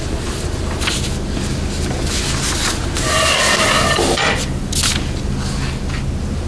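A large sheet of painting paper rustling as it is shifted across the felt underlay, in a few short bouts, the longest about halfway through, ending in a sharp click.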